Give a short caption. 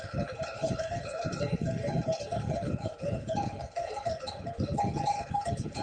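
Many camel bells jangling and clanking together without a break as a herd of camels walks.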